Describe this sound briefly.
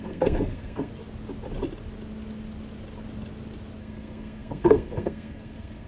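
Small songbirds at a seed feeder: scattered sharp knocks and scrapes as birds land and peck among the seed.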